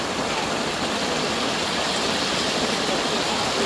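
Fish deep-frying in hot oil in a wok, sizzling and crackling steadily.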